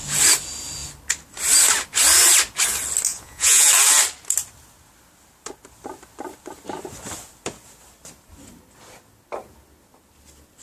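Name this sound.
power drill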